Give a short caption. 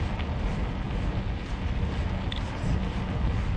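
Wind buffeting the microphone of a camera riding on a moving bicycle: a steady low rumble with light crackling.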